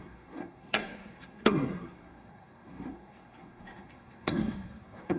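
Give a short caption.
Plastic push-in trim clips being squeezed and snapped into their holes in the truck body, a string of sharp, irregularly spaced clicks.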